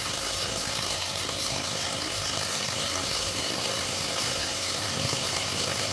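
Bauer brushless 3/8-inch cordless impact wrench, set to its highest of three power levels, hammering on a 21 mm truck lug nut for about seven seconds without breaking it loose. It starts and stops abruptly. The owner blames lug nuts over-torqued by a tire shop's air impact.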